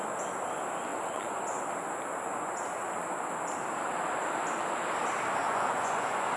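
Steady insect chorus: a high, shrill buzz that swells and dips about once a second, over a constant broad rush of outdoor background noise.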